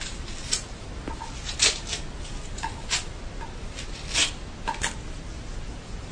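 Small kitchen knife cutting and peeling the dry skin off an onion: a faint series of short, crisp scrapes and crackles at irregular intervals.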